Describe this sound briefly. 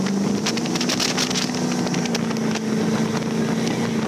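Speedboat engines running at speed on open water.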